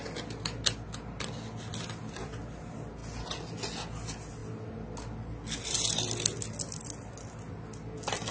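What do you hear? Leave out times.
Jewelry packaging being handled.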